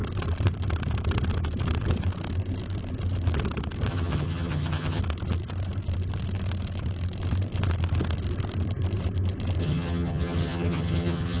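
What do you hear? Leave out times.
Steady rumble and crackle of a mountain bike rolling over a dirt and gravel track, picked up by a camera mounted on the front fork, with the rattle of the bike and wind on the microphone mixed in. The noise is loud and continuous, with a deep low rumble and constant small crackles and knocks.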